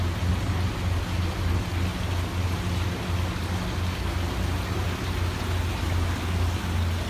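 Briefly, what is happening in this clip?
Steady rushing hiss, like running water or air, over a low steady hum.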